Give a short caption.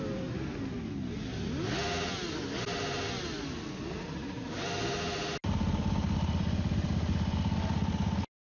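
Several sport motorcycle engines revving, their notes overlapping and repeatedly rising and falling in pitch.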